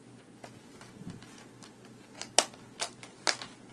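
A few sharp clicks and taps from a steelbook Blu-ray case being handled and opened. The four loudest come in the second half, about half a second apart.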